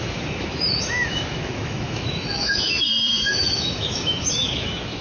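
Birds chirping and calling over a steady background hiss, with a cluster of high whistled notes about three seconds in.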